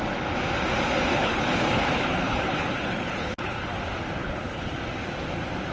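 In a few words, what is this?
sea surf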